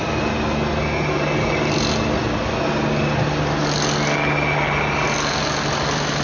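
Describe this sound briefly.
A steady low engine drone, like an idling heavy vehicle, under the even murmur of a large street crowd.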